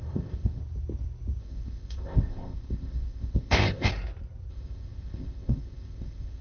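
Scattered light taps and knocks from kittens moving about on a carpeted floor, over a steady low hum. Just past halfway come two short, sharp noisy bursts about half a second apart, the loudest sounds.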